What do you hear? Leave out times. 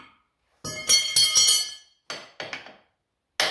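A hammer striking steel.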